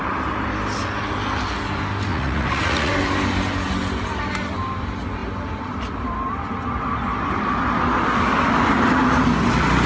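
Motor vehicle engine running with road traffic noise, growing louder in the last few seconds.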